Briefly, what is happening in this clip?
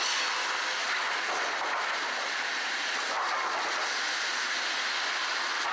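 Sawmill machinery running: a steady, loud din from the chain conveyors of the lumber sorting table as boards ride along them.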